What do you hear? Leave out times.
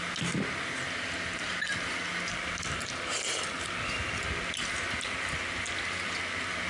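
Two people eating rice and curry with their hands from steel plates: scattered soft clicks and squelches of fingers mixing and scooping food against the metal, with chewing, over a steady faint hiss.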